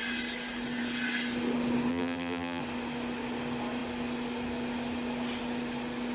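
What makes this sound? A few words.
power drill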